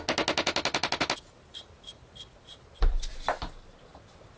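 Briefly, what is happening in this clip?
A brass hammer striking a steel pin punch to drive a rusted pin out of a small gun.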